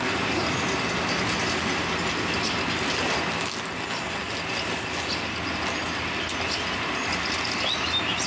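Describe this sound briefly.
Panchagarh Express passenger coaches rolling along the track and moving away, the noise slowly fading.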